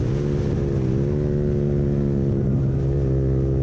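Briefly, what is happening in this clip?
Motorcycle engine under way, its pitch sinking slowly as the bike slows on the engine and climbing again as it accelerates, with several abrupt pitch jumps at gear changes. Wind rushes over the microphone throughout.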